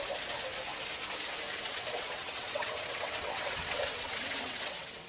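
Water running steadily from a stone public fountain's spout into its basin, a splashing hiss that fades away near the end.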